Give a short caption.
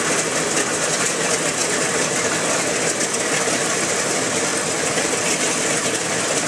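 Wright R-1820 Cyclone radial engine on a B-17 bomber running steadily at idle, an even, unbroken mechanical drone with a strong hiss.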